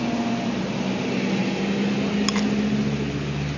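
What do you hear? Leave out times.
A steady low mechanical hum, like a small motor or engine running.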